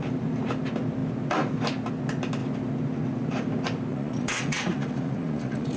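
Sharp, scattered clicks and ticks from a hobby knife cutting and snapping balsa sheeting along a glued joint on a foam wing. The loudest is a pair of clicks a little past the middle, where the knife is set down on a glass tabletop.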